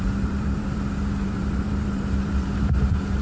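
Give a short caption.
Low, steady rumble heard from inside a stopped car in gusty thunderstorm outflow wind, with a low hum that comes and goes and a few sharp knocks.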